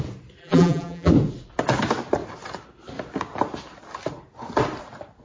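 A cardboard shipping box being opened and unpacked by hand: a sharp thump at the start and another about half a second in, then a run of cardboard scrapes, rustles and knocks that stops shortly before the end.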